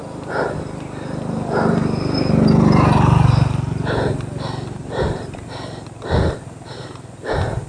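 Cyclist's heavy, regular breathing while pedalling a mountain bike on a climb. A low rumble swells and fades around three seconds in.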